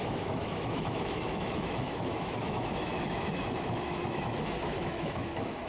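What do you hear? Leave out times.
Indian Railways sleeper-class passenger coaches rushing past at speed, a loud steady rumble of steel wheels running over the rails.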